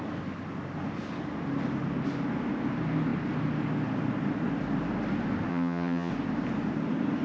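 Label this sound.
traffic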